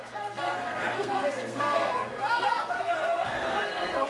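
Overlapping voices of spectators in a hall, talking and calling out over one another with no single clear speaker.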